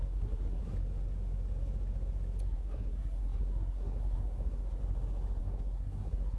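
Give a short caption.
Semi truck's diesel engine running steadily under way, a continuous low rumble heard from inside the cab, with a few faint clicks.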